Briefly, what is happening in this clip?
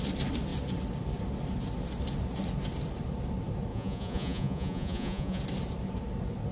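Food cooking in a hot pan, crackling in bursts that come and go, over a steady low hum.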